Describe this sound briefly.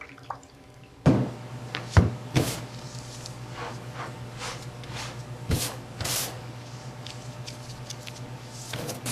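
A few sharp knocks and drips from a wire fry basket of battered chicken over a low steady hum.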